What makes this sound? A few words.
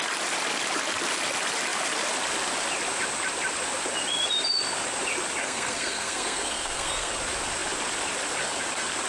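stream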